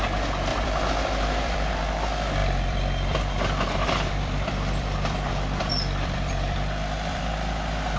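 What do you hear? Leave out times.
Heavy diesel engine of an old tracked excavator running steadily close by, with a bulldozer's engine working on the slope behind.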